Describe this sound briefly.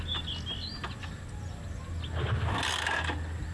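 Rusi motorcycle with sidecar being kick-started.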